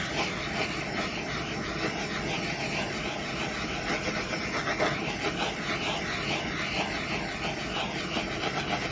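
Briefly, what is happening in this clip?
A handheld torch hissing steadily, its flame passed over wet acrylic paint to bring silicone cells up to the surface.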